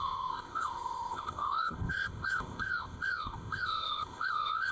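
Young Brittany puppies whimpering: a string of short, high-pitched whines that bend up and down in pitch, two or three a second.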